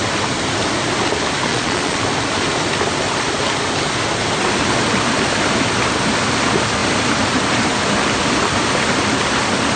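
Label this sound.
stream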